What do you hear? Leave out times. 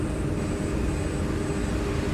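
20 W fiber laser marking machine.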